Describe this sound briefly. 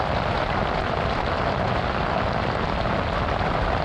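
Heavy rain falling steadily, an even, dense hiss of drops with no thunder.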